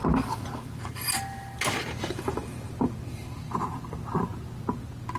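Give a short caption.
Scattered light clicks and knocks of hands handling a printed circuit board and pressing a relay into it.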